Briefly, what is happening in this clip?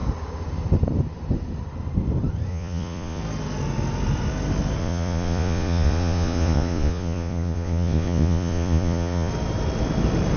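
Touring motorcycle on the move: the engine's steady drone under heavy wind rush on the mounted microphone.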